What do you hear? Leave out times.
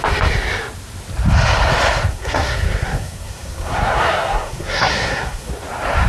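A woman breathing hard during a dumbbell squat-and-leg-lift exercise.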